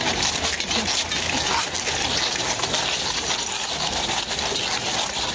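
Steady rushing noise with scattered light clicks and metallic clinks from cavalry horses walking close by, their chain bridles and tack jingling and hooves stepping on the sand.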